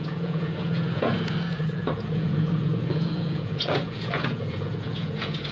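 A few sharp knocks and taps from a large plastic bottle being handled on a concrete floor, the loudest about a second in and again about three and a half seconds in, over a steady low hum.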